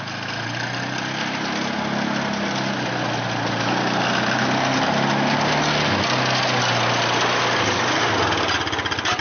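ATV engine running as it is driven, growing louder as it comes closer. Its pitch dips briefly and picks up again about two-thirds of the way through.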